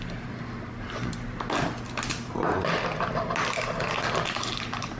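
Capuchin monkey biting and tearing at the plastic packaging of a snack pack, a steady crinkling and crackling with four or so sharper rips.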